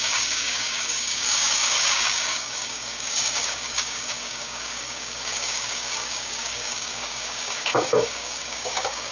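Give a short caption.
Scattered clinks and knocks of a bowl and utensils.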